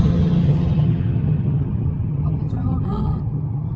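Low, steady engine drone of a tracked armored military vehicle heard at close range from a passing car, loudest about a second in, then fading. Brief voices come in near the end.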